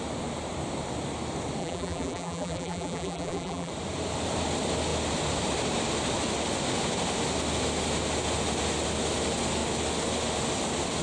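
Steady outdoor background hiss, an even wind-like noise with no distinct events. It gets a little louder about four seconds in.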